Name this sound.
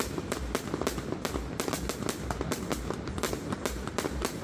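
fireworks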